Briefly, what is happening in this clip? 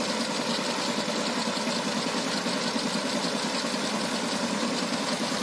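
Single-cylinder diesel engine of a power tiller (two-wheel tractor) running steadily.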